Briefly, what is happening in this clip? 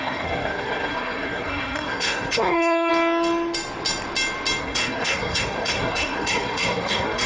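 Diesel-hauled trains running by on the line.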